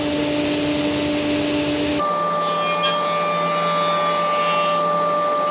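Sliding table saw running, its blade spinning and cutting through a pine board: a steady whine over the hiss of the cut. The sound changes abruptly a little under two and a half seconds in.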